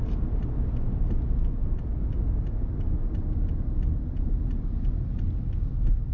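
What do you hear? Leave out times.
Car driving, a steady low rumble of engine and tyres on the road.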